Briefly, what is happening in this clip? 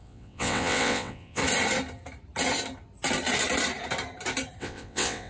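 Wire cooking grate of a portable charcoal grill set down over the briquettes and shifted into place.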